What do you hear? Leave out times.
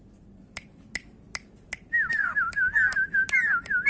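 Caged laughingthrush (poksay) singing loudly.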